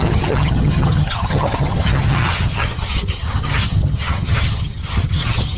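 Wind gusting on the microphone in an uneven low rumble, with small waves lapping on choppy lake water.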